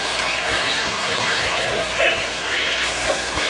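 Basketball arena crowd murmuring, with a few irregular thuds of a ball bouncing on the hardwood floor and short high squeaks of sneakers on the court.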